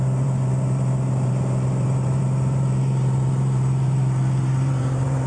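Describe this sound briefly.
1955 Cessna 180's 275 hp P. Ponk-modified Continental O-470-50 engine and 86-inch three-bladed propeller running at takeoff and climb power, a loud steady drone heard from inside the cabin as the floatplane, at full gross weight, climbs away from the lake.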